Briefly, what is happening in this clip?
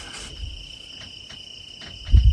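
Insects trilling steadily at a high pitch, with a few soft low bumps.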